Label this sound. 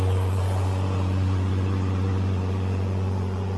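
engine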